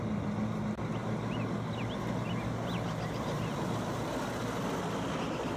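Mack truck tractor unit's diesel engine running as the truck drives along the road, a steady loud rumble that cuts in suddenly.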